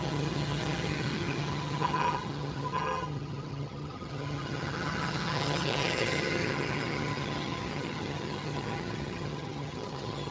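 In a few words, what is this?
traffic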